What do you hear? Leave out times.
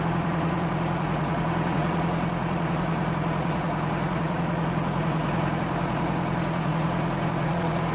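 John Deere 500C backhoe's engine running steadily while the backhoe boom and bucket are worked.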